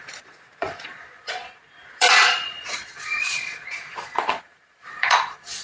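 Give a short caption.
Steel kitchenware and a glass jar clinking and clattering as they are handled and set down on the counter.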